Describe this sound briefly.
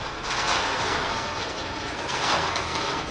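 A small wheeled cart being pushed across the floor.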